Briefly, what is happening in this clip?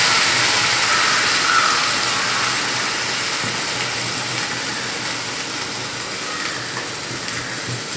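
Marinated chicken pieces sizzling in hot ghee in a steel kadai.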